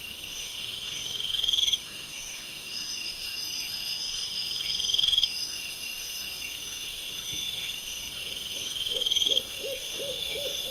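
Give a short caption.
Night insects calling.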